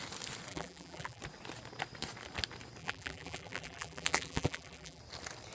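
Plastic zip-top bag crinkling faintly as it is pressed flat and sealed, with a few small clicks.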